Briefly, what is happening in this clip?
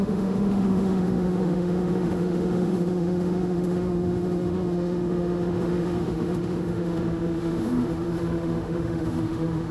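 Honeybees buzzing at a hive entrance: a steady drone of many bees' wings.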